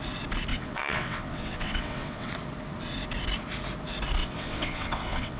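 Scissors cutting through fine fabric to trim a collar's seam allowance: a run of faint snips, with one louder cut about half a second in.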